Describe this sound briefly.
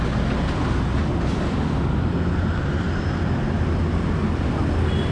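Street traffic on a wide city road: motor scooters running past, a steady engine hum over road noise.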